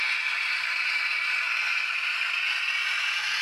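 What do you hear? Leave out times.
Sound-equipped Rivarossi HO-scale E428 electric locomotive model running, its on-board speaker playing a steady electric-locomotive running sound.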